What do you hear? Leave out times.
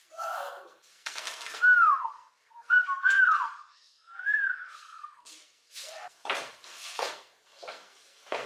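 Kitchen handling noises: irregular rustling and light clatter as cheeses are unwrapped and cut on plates.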